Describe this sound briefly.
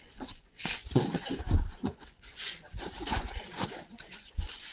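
Hand pressure sprayer misting upholstery cleaning agent onto fabric sofa cushions: a faint, steady hiss.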